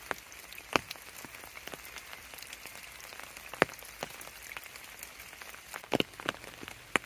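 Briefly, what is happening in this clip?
Raindrops dripping and pattering as scattered single drops, thickening for a while.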